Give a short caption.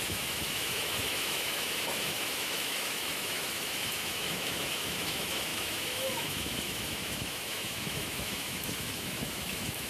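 Heavy rain falling steadily, with scattered individual drops ticking close by.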